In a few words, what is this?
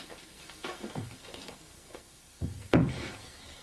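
impact driver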